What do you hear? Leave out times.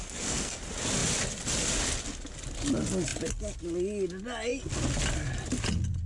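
Hands rummaging through rubbish in a dumpster: plastic bags rustling and crinkling while sheets of plasterboard and cardboard shift, knock and clatter against each other and the bin.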